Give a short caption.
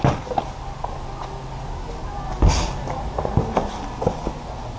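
A basketball bouncing hard on a concrete patio.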